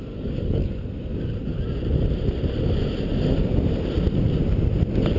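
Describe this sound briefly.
Wind buffeting the microphone of a skier's point-of-view camera, mixed with skis sliding on groomed snow.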